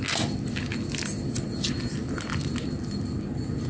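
Plastic piping bag crinkling and cookie dough squishing as it is piped onto parchment paper, with small crackles and a sharp click about a third of a second in.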